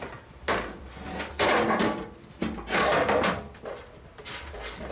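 Plastic lawn-mower hood being handled and fitted onto a steel go-kart frame: a run of irregular hollow knocks, scrapes and rattles.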